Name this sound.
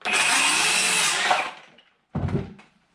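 power tool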